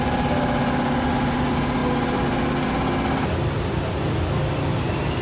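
Workshop machinery running with a steady hum and hiss, its tone shifting about halfway through.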